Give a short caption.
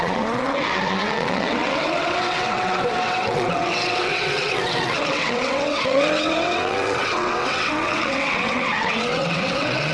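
BMW E30 drift car's engine revving hard, its pitch rising and falling over and over as the throttle is worked, while the rear tyres squeal continuously as the car slides in circles.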